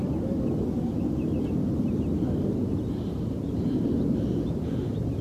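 Steady low outdoor rumble with faint bird chirps scattered through it.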